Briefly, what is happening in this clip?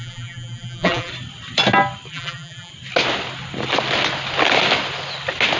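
Long-handled harvesting blade jabbed into the base of an oil palm's fronds and fruit-bunch stalk: about ten sharp chopping strikes, the first few with a brief metallic ring, the later ones longer, noisier crunches as the fibrous frond bases are cut.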